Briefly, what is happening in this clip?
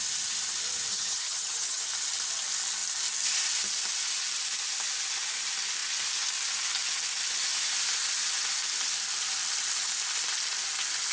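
Paniakhia fish sizzling as they fry in hot oil in a kadhai.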